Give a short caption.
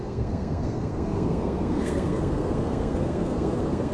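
Wind buffeting the microphone in a steady rumble over the wash of heavy surf.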